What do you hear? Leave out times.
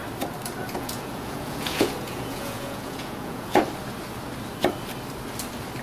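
Kitchen knife slicing onions on a wooden cutting board.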